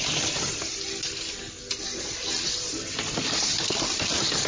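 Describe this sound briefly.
A yellow fish tape being pulled back through a wall cavity, scraping and rustling against the pipe and the paper-faced insulation, with scattered sharp clicks.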